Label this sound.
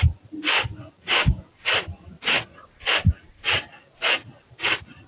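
breathing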